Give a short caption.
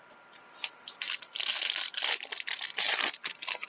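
A trading card pack being torn open by hand.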